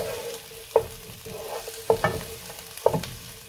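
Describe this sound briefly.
Chopped scotch bonnet chillies, red pepper, onion and garlic sizzling gently in oil in a non-stick frying pan while a wooden spoon stirs and scrapes through them.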